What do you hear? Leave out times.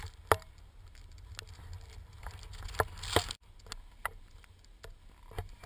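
Skiing through deep powder, heard on a camera that moves with the skier: a steady low wind rumble, broken by about ten irregular sharp knocks and scraping swishes from skis and snow.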